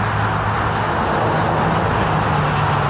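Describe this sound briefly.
Continuous interstate freeway traffic: the steady rush of tyres from many vehicles passing. A low engine rumble swells and fades several times.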